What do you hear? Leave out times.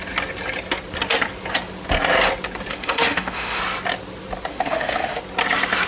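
Double-sided tape being run off a handheld Scotch tape dispenser along the edge of a sheet of paper: several short strokes of tape unrolling, with small clicks and paper handling between them.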